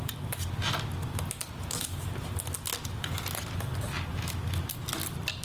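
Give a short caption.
A laptop's DC power jack and its wire harness being wiggled and pulled out of the plastic chassis: irregular small clicks, crackles and scrapes of plastic and cable, over a steady low hum.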